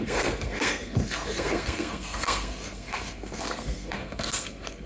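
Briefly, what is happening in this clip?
Plastic takeaway sushi container handled on a desk, its clear plastic lid crackling and clicking as it is pulled off the tray: a string of irregular sharp clicks and short crinkles.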